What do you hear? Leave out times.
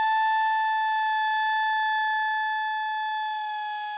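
A girl's yell stretched out by slow-motion playback into one long, high, steady tone with many overtones, slowly falling in pitch.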